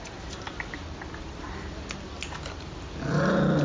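Light clicks of puppies' claws on concrete, then near the end a puppy gives one short, low growl lasting under a second.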